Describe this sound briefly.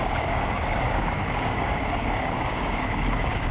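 Electric mountain bike ridden over packed snow: a steady high motor whine over continuous tyre noise on the snow and wind buffeting the microphone.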